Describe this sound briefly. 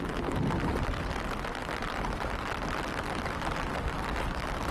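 Steady patter of rain falling on wet paving.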